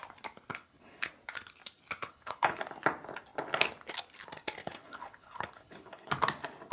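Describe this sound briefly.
Eurasian red squirrel chewing and gnawing food held in its paws: a continuous run of quick, crisp, irregular crunches.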